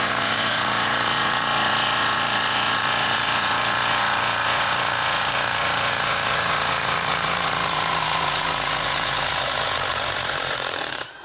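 Milwaukee M18 Fuel 2855-20 half-inch compact impact wrench hammering continuously on speed 3 as it backs a long lag bolt out of a wood log. It runs steadily and stops suddenly about ten and a half seconds in, as the bolt comes out.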